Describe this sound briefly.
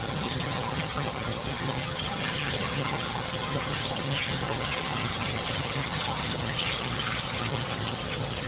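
Handheld shower head spraying a steady stream of water into a wet dog's coat in a bathtub, held against the hair to rinse the conditioner out.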